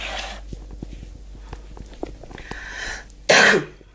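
A single short, loud cough about three and a half seconds in, with softer breathy throat sounds before it.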